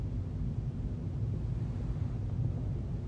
Sound effects > Animals
Dog Upset Stomach
The closeup sound of a dog's upset stomach gurgling.